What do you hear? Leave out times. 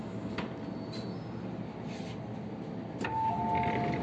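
MTR M-Train, a Metro-Cammell electric metro train, running through the tunnel and slowing into a station, with a steady rumble and a few sharp clicks from the wheels.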